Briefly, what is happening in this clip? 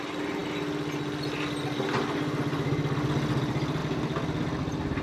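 Komatsu PC200 hydraulic excavator working: its diesel engine runs under a steady hum, with occasional knocks from the bucket and debris.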